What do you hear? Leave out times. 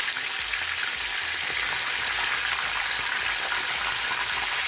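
Whole fish frying in hot vegetable oil in a skillet: a steady sizzle and crackle of the oil while the fish are turned over with a spatula and fork.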